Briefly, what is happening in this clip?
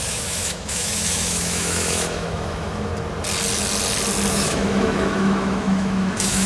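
Engine of a truck-mounted crane running with a steady hum and a steady low tone.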